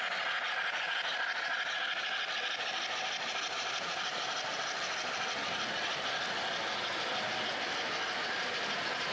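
O-gauge three-rail model trains running close by: a steady rattle and whir of wheels on the track and the locomotive motors.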